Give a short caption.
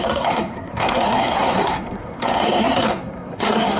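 Bench drill press starting up and running with a countersinking bit, cutting screw-hole countersinks into the aluminum weapon part in six short, louder passes.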